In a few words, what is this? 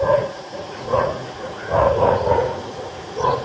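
animal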